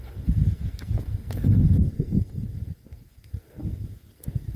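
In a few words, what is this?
footsteps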